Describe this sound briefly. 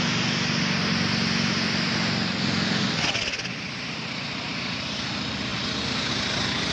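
Modified pulling tractor's engine running flat out under full load, loud and steady.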